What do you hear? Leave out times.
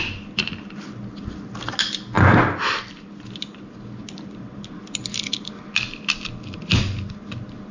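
Scattered light clicks and taps from metal parts of a Penn 430SS spinning reel being handled and a nut being tightened during reassembly.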